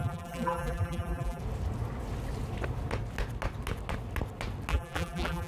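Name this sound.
dough patting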